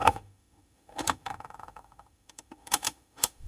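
A sparse, irregular series of sharp clicks and knocks, typewriter-like, with a brief faint tone about halfway through.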